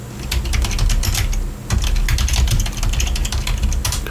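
Fast typing on a computer keyboard: faint, rapid key clicks in three quick runs, starting about half a second in.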